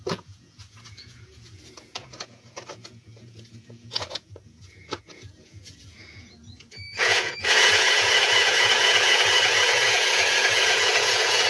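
24V cordless mini chainsaw, with a small drill-type electric motor, briefly blipped and then running for about four seconds, its chain spinning on the bar: a steady whine over a loud rushing chain noise that cuts off suddenly. The saw is running again after a broken motor lead was resoldered. Before it come small clicks and knocks as the battery is fitted and the saw is handled.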